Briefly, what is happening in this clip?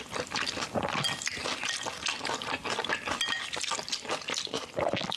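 Close-miked eating of wide flat noodles.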